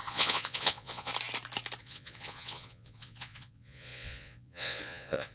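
Foil trading-card pack wrapper crinkling with quick crackles as it is handled. About two-thirds through come a few softer swishes as the cards are slid out and handled.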